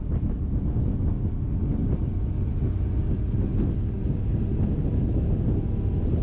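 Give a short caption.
Steady wind rush buffeting a helmet-mounted camera's microphone on a moving motorcycle, with the bike's engine running underneath.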